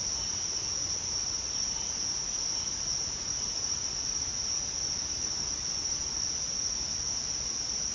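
Insects trilling in a steady, unbroken high-pitched chorus, over a faint low background hum.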